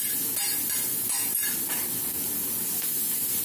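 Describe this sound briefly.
Beef and fried rice sizzling on a flat-top hibachi griddle, with a steady hiss.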